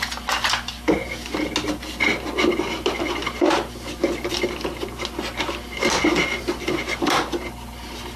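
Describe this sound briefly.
Hand tools being handled and set down on a wooden workbench: scattered metal clinks and knocks.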